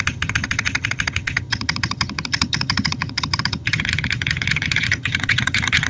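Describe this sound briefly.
Fast typing on a WK Lilac CW60 mechanical keyboard (half polycarbonate plate, no foam, L&F Techno Violet switches lubed with 205g0, GMK Striker keycaps).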